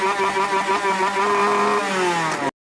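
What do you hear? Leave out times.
Small two-stroke moped engine held at high revs, its note pulsing rapidly and unevenly.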